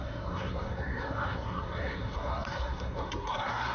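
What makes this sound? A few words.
voices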